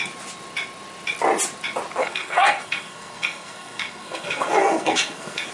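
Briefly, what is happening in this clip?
Puppies playing, giving a few short yips and growls.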